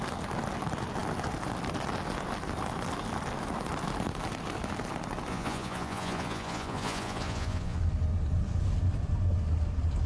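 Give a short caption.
Strong wind with rain hissing against a small boat's fabric canopy at night, rough enough that the boat drags anchor.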